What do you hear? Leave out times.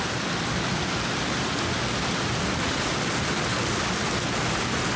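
Steady rush of flowing river water, an even hiss that holds at one level throughout.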